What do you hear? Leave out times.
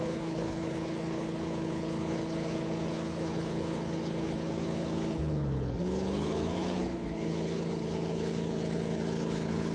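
Engine of a cab-over army truck on oversized tractor tyres, running under load through deep snow with a steady drone.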